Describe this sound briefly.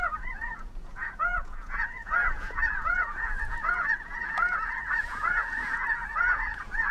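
Snow geese calling.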